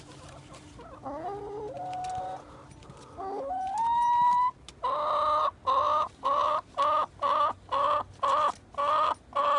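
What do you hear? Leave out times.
Barred Rock hen calling loudly and insistently.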